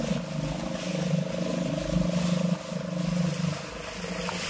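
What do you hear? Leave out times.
Motorboat engine running steadily under wind and water noise.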